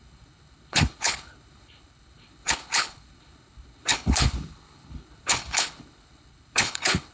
Sound effects > Objects / House appliances
OBJOffc-Samsung Galaxy Smartphone Three Hole Paper Punch, Punching Holes, No Paper Nicholas Judy TDC
A three hole paper punch punching holes without paper.
three-hole, holes, Phone-recording, punch, paper-punch, foley